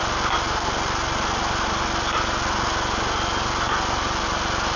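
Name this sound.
pipe smoking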